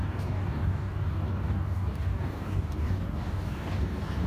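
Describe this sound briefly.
Steady low rumble of harbourside background noise, with wind on the microphone.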